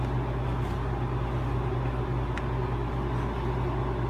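A steady low mechanical hum, with two faint clicks.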